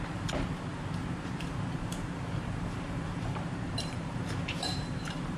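Scattered light clicks and taps of eating at a table: a takeaway box and tableware being handled, the strongest click about half a second in. A steady low hum runs underneath.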